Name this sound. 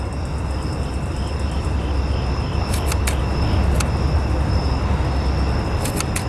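city ambience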